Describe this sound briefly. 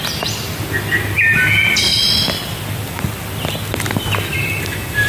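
Songbird singing outdoors.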